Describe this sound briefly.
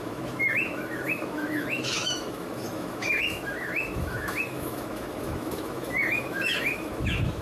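A bird chirping in series of short, quick chirps.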